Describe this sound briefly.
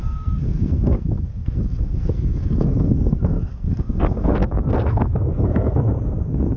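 Strong gusty wind buffeting the microphone, with short high beeps at irregular intervals, each a slightly different pitch, typical of a hang glider's variometer responding to the gusts.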